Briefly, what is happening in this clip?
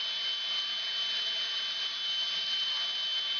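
Cordless drill running steadily on its high-speed setting, its bent, dull bit boring into the sheet-steel wall of a barrel stove, with a steady high whine throughout.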